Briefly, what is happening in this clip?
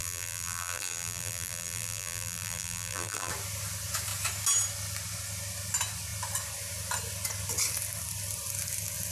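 Steel spatula and spoon scraping and clinking against an iron kadai and a steel lunch box as a potato stir-fry is turned and scooped out.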